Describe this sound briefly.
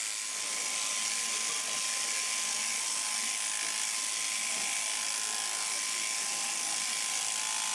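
Electric shearing handpiece, driven through a flexible shaft from an overhanging motor, running steadily as its cutter clips mohair fleece from an Angora goat.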